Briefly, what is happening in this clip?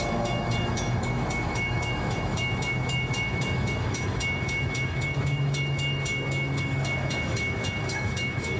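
Aurizon coal train passing.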